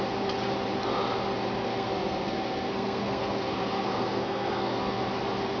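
Steady electrical hum made of several fixed tones over a low hiss, with one faint click about half a second in.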